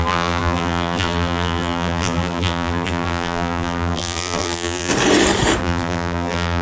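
A man slurping up a mouthful of hot-and-sour sweet potato noodles: one loud wet slurp of about two seconds, starting about three and a half seconds in, after a few light clicks.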